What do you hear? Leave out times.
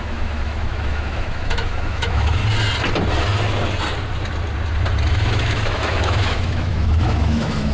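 Rock-crawling buggy's engine running at low, varying revs.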